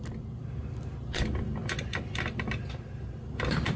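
A handful of irregular light clicks and taps, the sharpest about one and a half seconds in, over a steady low hum.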